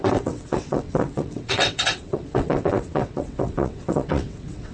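Flat paintbrush scrubbing acrylic paint onto a hard MDF board: a quick run of short strokes, about four a second, stopping shortly before the end.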